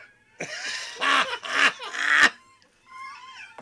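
Loud laughter in several bursts from about half a second in, loudest between one and two and a half seconds, then a quieter voice near the end.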